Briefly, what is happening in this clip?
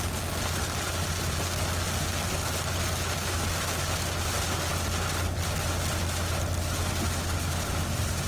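Very heavy rain beating on a truck's roof and windshield, heard from inside the cab, over the steady low drone of the engine and tyres on a wet road.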